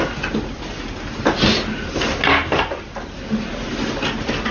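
A few light knocks of small hard objects being handled, with one sharp click, the loudest sound, about halfway through.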